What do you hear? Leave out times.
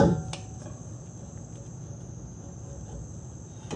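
A few light metallic clicks and knocks from brake caliper parts being handled and fitted.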